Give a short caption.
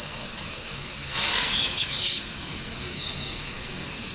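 Tropical forest ambience.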